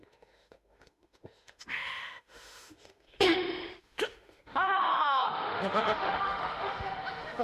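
Soft eating sounds, small clicks and bites, then from about halfway a long stretch of laughter, the loudest sound, lasting over three seconds.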